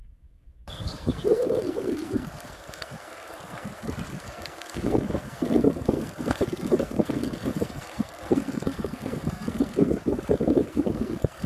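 Wind buffeting the microphone of a camera mounted low on a moving touring bicycle, in loud irregular gusts. It starts about half a second in, eases off briefly around the middle and picks up again.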